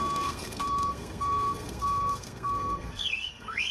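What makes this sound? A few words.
reversing alarm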